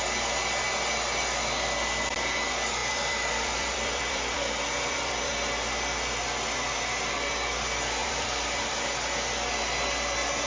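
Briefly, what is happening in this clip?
Handheld hair dryer running steadily, a continuous rush of air with a faint high whine over it.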